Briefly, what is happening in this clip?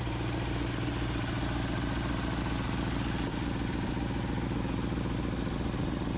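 1966 Ford F100's V8 idling steadily, an even running note that barely changes.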